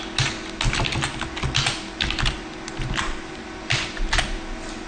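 Typing on a computer keyboard: a run of irregular keystroke clicks, over a faint steady hum.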